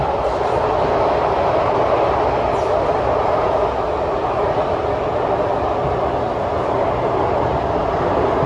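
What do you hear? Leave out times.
Kawasaki C751B metro train running at speed, heard from inside the carriage: a steady rumble of wheels and running gear.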